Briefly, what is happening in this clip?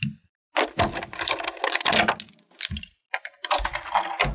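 A clear plastic toy doctor kit carry case and its thin plastic blister tray being opened and handled: many sharp clicks, knocks and crackles of rigid plastic.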